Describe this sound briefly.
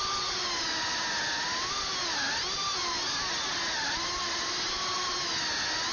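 FPV quadcopter's brushless motors and propellers whining, the pitch rising and falling with throttle as the drone manoeuvres.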